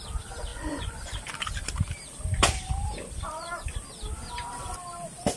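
Chickens clucking at intervals, with two sharp slaps and low handling rumble.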